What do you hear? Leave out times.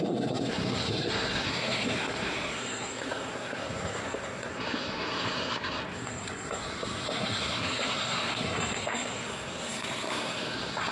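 Radio-controlled model autogyro flying overhead.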